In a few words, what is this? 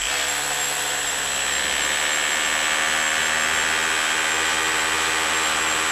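hammer drill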